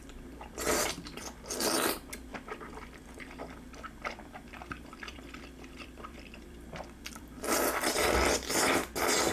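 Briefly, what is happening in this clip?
Wide Chinese glass noodles in spicy red sauce slurped and chewed close to the microphone. Loud slurps come in bursts.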